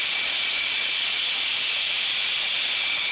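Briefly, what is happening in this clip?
Hand-held concrete cut-off saw cutting into a concrete slab: a steady high whine that dips and rises a little in pitch as the blade loads in the cut.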